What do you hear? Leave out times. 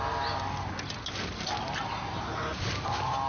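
Farm animals calling in the background.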